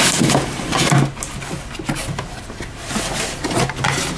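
Cardboard toy box being opened by hand: rustling and scraping of cardboard with scattered clicks and knocks as the plastic parts inside are handled, the sharpest knock about a second in.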